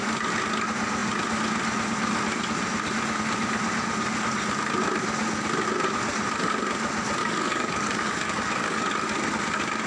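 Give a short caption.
Machinery of a plastic recycling and washing line running steadily: a constant drone with a whine over a lower hum, from the motors driving the plastic grinder, washing channels and chain conveyor.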